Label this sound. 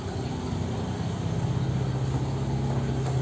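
engine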